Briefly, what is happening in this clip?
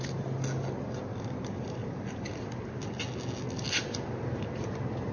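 Stiff printed cardstock being folded and pressed between the fingers: scattered light clicks and crackles as creases are pressed and the paper pieces are fitted together.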